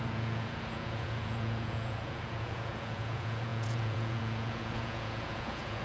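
SEPTA Silverliner V electric multiple-unit train approaching on the rails: a steady rumble of wheels and running gear with a low, even hum.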